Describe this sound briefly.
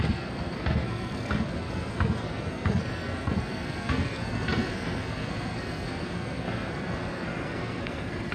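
Cat chewing and licking moist bonito flakes from a steel dish close to the microphone, with many small irregular wet clicks and smacks over a steady low rumble of wind on the microphone.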